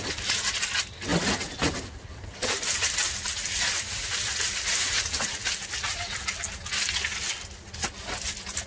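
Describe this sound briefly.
Dry dead yucca leaves being scraped up and gathered off grass and gravel.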